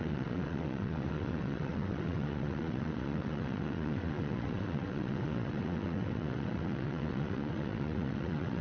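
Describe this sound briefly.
Steady cabin noise of an aircraft in cruise flight: an even, unchanging rumble and hiss of engines and airflow heard from inside the cabin, heaviest in the low end.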